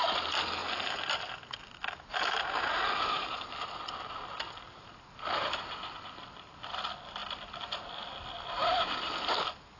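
Electric Traxxas Stampede 4x4 RC monster truck driven in short bursts of throttle, its motor and gears whining and its tyres scrubbing on concrete, about five surges in all. Near the end one surge rises in pitch as the motor speeds up.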